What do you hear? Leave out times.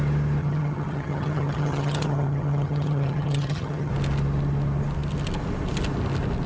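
Bus diesel engine pulling at road speed, heard from inside the cab.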